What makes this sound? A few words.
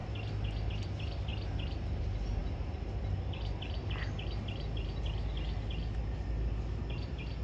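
chirping animal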